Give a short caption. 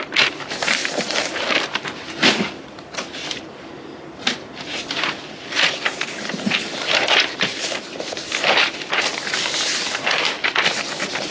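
A sheet of paper being pressed and rubbed by hand against a spray-painted board, rustling and crinkling in irregular crackles.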